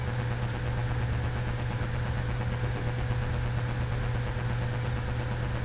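Steady low hum with a faint higher steady tone over even background hiss, unchanging throughout.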